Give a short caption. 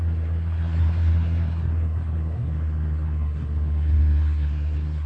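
Road traffic: a steady low rumble.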